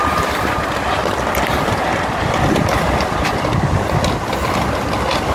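Outdoor background noise: a steady low rumble and hiss, with a few faint clicks, as a phone records while it is carried along a sidewalk.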